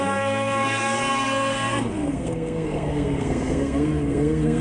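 Ski-Doo 600 RS two-stroke snowmobile engine running at high revs under throttle, then easing off about two seconds in and wavering at lower revs.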